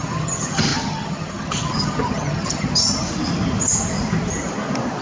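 Outdoor ambience with a steady hiss and a few short, high-pitched chirps; the loudest come about three and four seconds in.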